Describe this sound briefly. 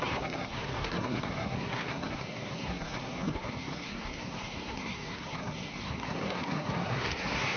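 A passenger train running along the line, heard from an open carriage window, with wind rushing over the microphone. The low wind buffeting comes and goes.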